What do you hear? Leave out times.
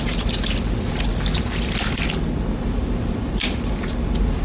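Wet squelching and dripping sounds of raw fish being handled and gutted.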